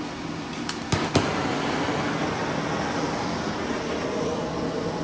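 The forge's electric blower fan runs with a steady rush. About a second in, a few sharp clicks come from the handheld propane torch igniter, and after them the steady rushing is slightly louder.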